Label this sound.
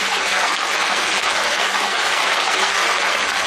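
waterfall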